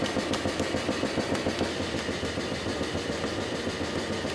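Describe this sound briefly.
Steady machinery hum of a battery assembly line.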